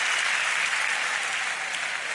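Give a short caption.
Stadium crowd applauding a fault-free show-jumping round. The clapping fades gradually.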